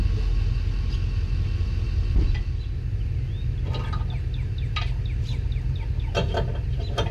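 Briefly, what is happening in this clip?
Pickup truck engine idling steadily as the truck reverses up to a trailer.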